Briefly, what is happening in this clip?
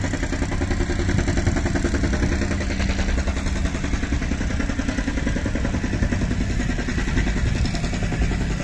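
An engine runs steadily with an even, fast pulsing rhythm, most likely from a rail vehicle moving or idling on the station tracks.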